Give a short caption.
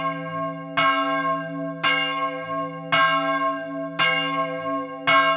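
Swinging bronze church bells of a motor-driven three-bell peal.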